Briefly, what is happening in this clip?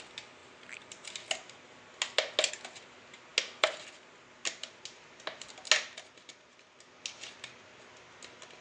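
The cut rim of a thin PET plastic bottle being bent inward by hand, crackling and clicking irregularly as the plastic folds.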